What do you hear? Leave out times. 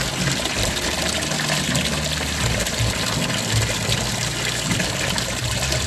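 Fountain water splashing steadily into a stone basin.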